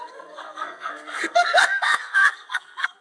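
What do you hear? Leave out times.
A person laughing uncontrollably and high-pitched.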